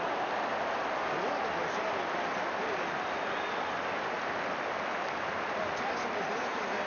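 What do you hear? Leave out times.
Large football stadium crowd shouting and cheering.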